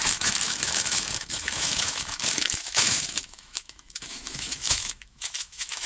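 Clear plastic cellophane wrapping crinkling and rustling as it is pulled open and handled, with short pauses about three and a half and five seconds in.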